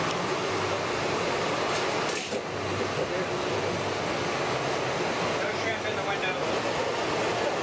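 Indistinct background voices at a busy outdoor food counter over a steady hum of fans and kitchen equipment.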